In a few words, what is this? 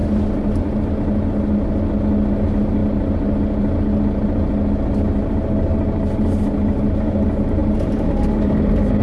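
bus engine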